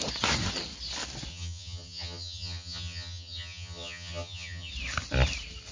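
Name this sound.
livestock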